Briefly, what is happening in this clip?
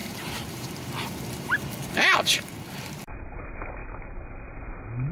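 A flock of Muscovy ducks feeding on Cheerios in the grass.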